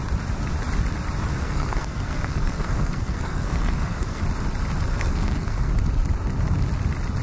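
Steady wind rush and tyre hiss from a Yamaha XTZ 250 motorcycle riding at speed on a wet road in drizzle, with a constant low rumble and no letup.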